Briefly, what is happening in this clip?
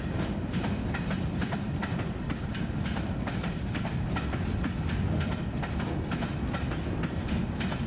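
Freight train wagons, boxcars and open gondolas, rolling past with the wheels clattering steadily over the rails.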